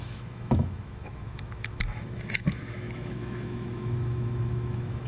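A PVC port tube being handled inside an MDF subwoofer enclosure: a couple of dull knocks, then a few light clicks and taps, over a steady low hum.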